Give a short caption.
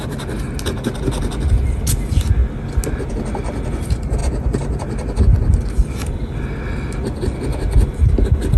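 Scratch-off lottery ticket being scratched: a continuous scraping of the latex coating off the card, with a few low knocks from handling.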